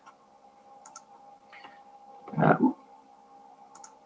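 A few faint computer clicks as slides are changed, one about a second in and two more near the end. A short, muffled low sound about two-thirds of the way through is the loudest thing, over a faint steady electrical hum.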